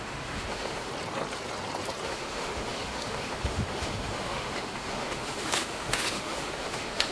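Mixed vegetables sizzling in a hot wok over an open fire: a steady hiss with a few sharp crackles about five and a half seconds in and near the end.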